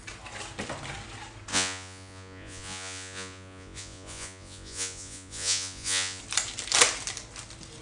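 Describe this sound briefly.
Foil wrappers of Topps Chrome baseball card packs crinkling and tearing as the packs are pulled from the box and ripped open by hand, with irregular crackles and sharp rips throughout. Cards are handled between rips.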